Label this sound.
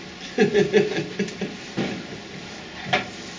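laughter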